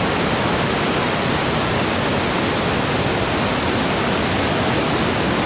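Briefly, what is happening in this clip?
Loud, steady roar of Niagara's Horseshoe Falls heard close up, mixed with the hiss of its spray falling like rain.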